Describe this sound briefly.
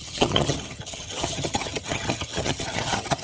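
A cardboard flat-iron box being handled and opened by hand: knocks, taps and scraping of the packaging.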